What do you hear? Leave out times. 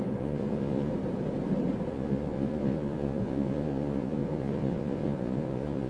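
Steady road and engine noise heard from inside a car cruising along a highway.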